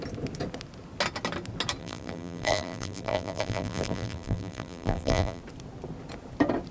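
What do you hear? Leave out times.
Wood fire crackling in an open hearth, with scattered sharp clicks, and a few knocks as a metal pot is handled and set over the flames.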